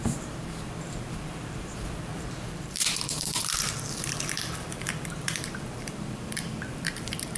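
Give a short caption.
A silicone spatula working tart dough of flour, butter and egg in a stainless steel bowl, with light scattered clicks and scrapes.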